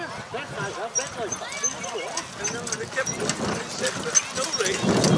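Hoofbeats of a harness-racing horse jogging across grass pulling a sulky, heard as a run of soft, quick clicks. Low chatter of spectators goes on under it, with voices growing louder near the end.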